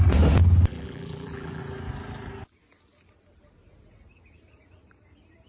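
Motorcycle tricycle ride: loud, low engine and road noise for about a second, then a quieter steady hum that cuts off abruptly a little before the halfway point, leaving only faint background sound.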